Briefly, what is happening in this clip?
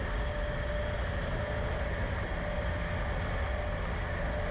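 Steady road and engine noise of a vehicle travelling at a constant speed: a continuous low rumble with a faint steady hum over it.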